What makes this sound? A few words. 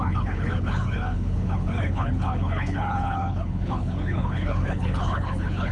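boat engine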